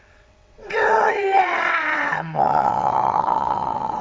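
Harsh extreme-metal vocal with no instruments: a loud, drawn-out groan that slides down in pitch for about a second and a half, breaks off, then drops into a lower, rougher sustained growl.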